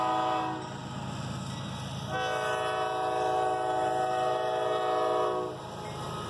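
CSX diesel locomotive's multi-chime air horn sounding for a grade crossing: a short blast, then a long blast of about three seconds. Under the horn the locomotive's diesel engine and the train rumble steadily as it passes close by.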